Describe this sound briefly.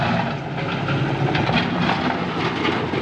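Caterpillar 416F backhoe loader's diesel engine running under way, fading as the machine moves off and growing louder as it comes back close.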